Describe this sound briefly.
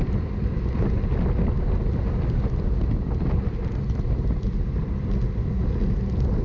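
Wind rushing over a bicycle-mounted camera's microphone while riding at about 25 mph: a steady, loud low rumble, with a few faint clicks from the bike.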